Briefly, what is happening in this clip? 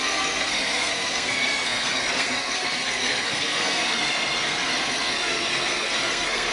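Band sawmill cutting lengthwise through a squared timber beam, a loud, steady machine noise of the running blade and motor.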